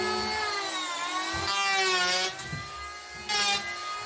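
Electric hand planer running with a steady whine, its pitch dipping as the blade bites into the wood. Louder, noisier cutting passes come about two seconds in and again briefly near the end.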